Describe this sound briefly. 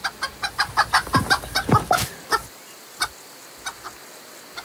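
Farm animal calls from cattle and chickens.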